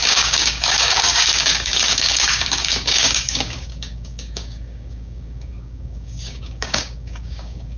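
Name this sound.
booster pack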